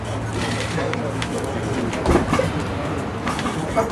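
Gym room sound: indistinct background voices over a steady low hum, with a few short sharp sounds and a louder voice-like sound about two seconds in.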